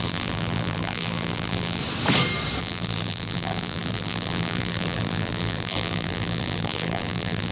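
Vietnam Railways passenger coaches rolling slowly away, with a steady running noise broken by sharp metallic clacks in two pairs about a second apart, the second clack the loudest.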